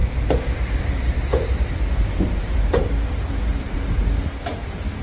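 Chess pieces being set down on the boards and chess clock buttons being pressed: about seven sharp, irregular clicks, roughly one a second, over a steady low hum.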